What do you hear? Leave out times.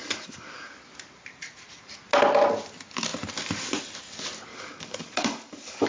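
Cardboard shipping box being opened by hand: flaps and packing rustling and scraping.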